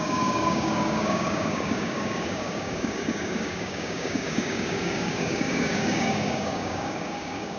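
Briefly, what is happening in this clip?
ED78 electric multiple unit passing at speed: the rumble of wheels on rail swells as it comes by and fades as it goes away, with a few sharp wheel clicks over rail joints. A faint electric whine from the traction drive sits lower in pitch as the train recedes.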